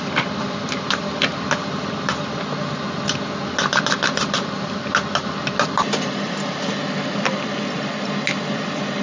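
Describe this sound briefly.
Scattered light clicks and taps of metal tongs and a plastic container as sliced eggplant and cucumber salad is moved and served.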